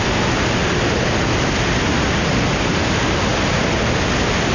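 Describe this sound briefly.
Cirrus SR22's six-cylinder piston engine and propeller running steadily in cruise flight, under a constant loud hiss of rushing air.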